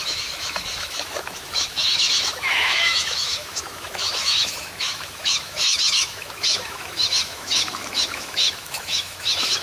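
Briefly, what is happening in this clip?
Wild birds calling outdoors: a couple of longer calls.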